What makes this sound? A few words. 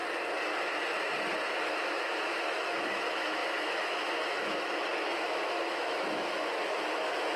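model steam locomotive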